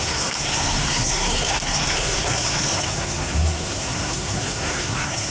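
Rice and vegetable kababs deep-frying in hot oil in a pan: a steady, fine crackling sizzle.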